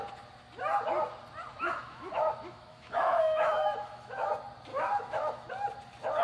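Dog barking and yipping, short pitched calls in quick runs about once a second.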